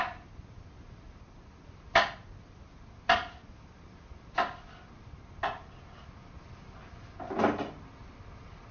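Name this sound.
knocking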